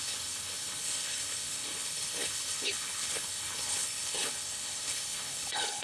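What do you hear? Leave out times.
A metal spoon scraping and clinking against a large aluminium pot as squid pieces are tossed in chilli masala, over a steady hiss.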